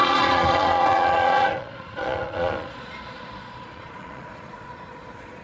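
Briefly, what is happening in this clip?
Freight locomotive's air horn sounding a chord of several tones at a grade crossing.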